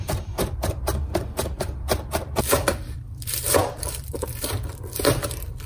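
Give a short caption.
Kitchen work.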